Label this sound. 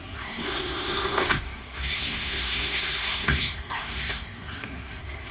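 hydraulic pump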